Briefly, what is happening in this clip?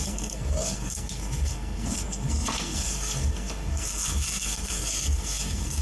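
Plastic cling film crinkling and rustling in irregular bursts as it is folded tightly around a sandwich by hand.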